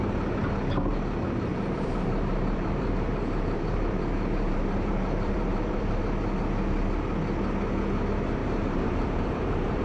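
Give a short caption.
Front-load garbage truck's diesel engine running steadily, with hydraulic noise as the forks lift and lower.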